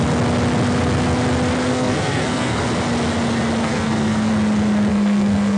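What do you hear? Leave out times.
Turbocharged Honda Integra's engine heard from inside the car at motorway speed.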